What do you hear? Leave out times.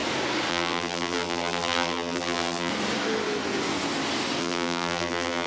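Super late model dirt race cars' V8 engines running at speed around the track, their engine notes falling in pitch again and again as cars go by.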